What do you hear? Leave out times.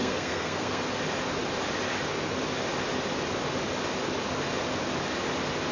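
Kuhlmeyer TBS weld-dressing sanding machine running: a steady, dense rushing noise with a low hum underneath, unchanged as the panel is worked and unloaded.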